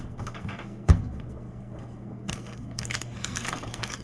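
Trading cards being handled, with a few light clicks and a knock about a second in. Then, from about two and a half seconds in, the foil wrapper of a Panini Prizm basketball pack crinkles and crackles as it is torn open.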